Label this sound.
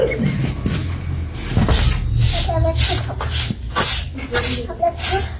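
broom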